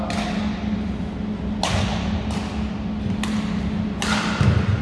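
Badminton rackets striking a shuttlecock in a rally: four sharp cracks, the first three about a second and a half apart and the last coming sooner, each with a short echo off the gym hall. A steady low hum runs underneath.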